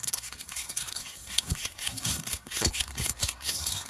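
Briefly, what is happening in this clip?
Hand work on a car's EGR valve during cleaning: scraping and wiping at sooty carbon deposits, with small metallic clicks and knocks as the valve is handled.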